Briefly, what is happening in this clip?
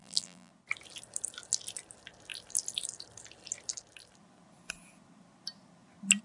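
Melted lipstick being poured into plastic lipstick molds.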